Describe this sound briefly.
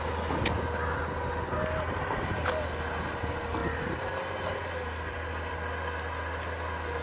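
Excavator's diesel engine running steadily in the distance, a low, even rumble with a faint steady tone over it and faint voices in the background.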